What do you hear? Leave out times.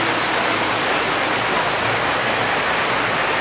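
Steady rush and roar of a swollen river in flood.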